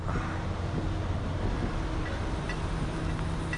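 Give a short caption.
Semi truck's diesel engine idling with a steady low hum.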